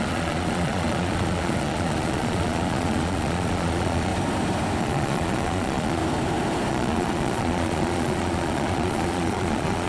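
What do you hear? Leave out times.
Claas Lexion 670 Terra Trac combine harvester running continuously while harvesting soybeans, its engine and threshing machinery a steady loud drone with a low hum.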